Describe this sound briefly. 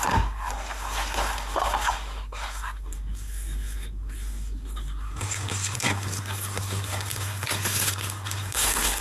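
Hands handling a boxed set of acrylic paint tubes, sliding the box from its cardboard sleeve: scattered light taps, clicks and rustles of cardboard and the plastic tray.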